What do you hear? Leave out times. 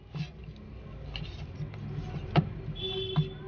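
Hands kneading and turning a flour-dusted ball of potato and wheat dough in a stainless steel bowl, with several scattered knocks of dough and fingers against the bowl.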